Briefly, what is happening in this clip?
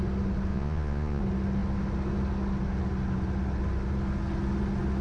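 Small airplane's piston engine and propeller heard from inside the cockpit: idling.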